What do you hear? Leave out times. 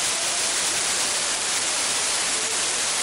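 Loud, steady rush of a wadi in flood, floodwater pouring past without a break.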